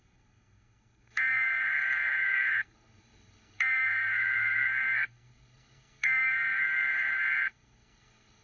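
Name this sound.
EAS alert tones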